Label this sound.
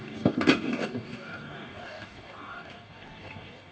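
rooster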